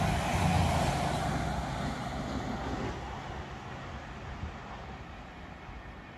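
A diesel passenger train passing and running away up the line, its engine drone and wheel noise fading steadily.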